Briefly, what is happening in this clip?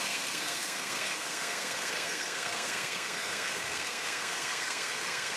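Steam railmotor no. 93 and two steam locomotives passing close by, with the wheels clicking over the rail joints, over the steady rush of a weir.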